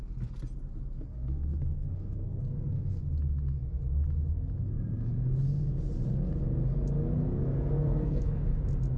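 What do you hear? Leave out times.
2014 Ford Mustang GT's 5.0-litre V8 accelerating through a short pull.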